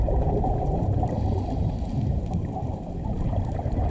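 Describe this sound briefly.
Underwater ambience heard through a camera's waterproof housing while a scuba diver finns over a reef: a steady muffled low rumble and churn of moving water.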